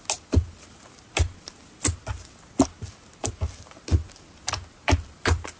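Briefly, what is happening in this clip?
Fingers poking and pressing into slime, squeezing out trapped air in sharp clicking pops.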